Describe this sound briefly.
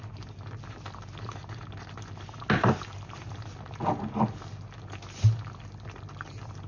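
Tomato and spinach stew simmering in an enamelled pot, bubbling steadily, with a few sharp knocks of a metal spoon against the pot.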